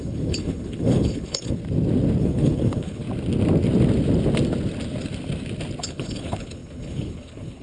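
Jamis mountain bike riding fast over a bumpy dirt trail: heavy wind rumble on a handlebar-mounted microphone, loudest about half a second in through the middle, with the bike's chain and frame rattling and several sharp clicks over the bumps.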